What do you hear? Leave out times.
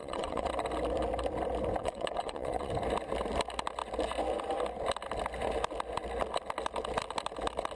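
Single-speed 29er mountain bike riding fast down a dirt singletrack, heard from a camera mounted on the bike or rider: a continuous rattle of tyres and frame over the rough trail, with dense small knocks from bumps and a steady low rumble.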